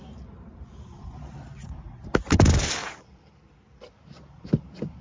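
Handling noise from the phone being moved: over a low rumble, a sharp knock a little over two seconds in and then a loud scraping rustle lasting under a second. After that it is quieter, with a few short clicks near the end.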